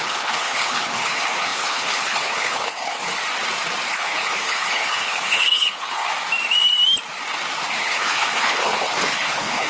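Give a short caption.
3½-inch gauge live-steam model BR Standard Class 9F locomotive running along the track: a steady rushing noise of the working engine and wheels on the rails.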